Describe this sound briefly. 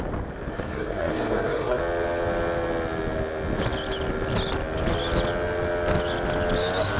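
A scooter's small engine running under way.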